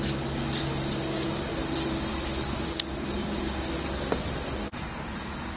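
Distant motor traffic with a steady low engine drone, which fades out about four seconds in.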